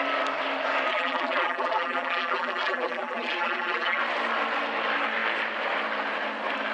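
Piston-engined propeller aircraft, an Avro Lancaster bomber flying in formation with two fighters, passing overhead with a steady engine drone.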